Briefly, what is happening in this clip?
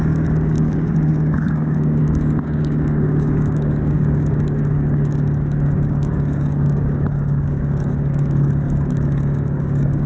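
Ducati Monster S2R's air-cooled L-twin engine running steadily at highway cruising speed, over a constant hiss of wind and wet road spray.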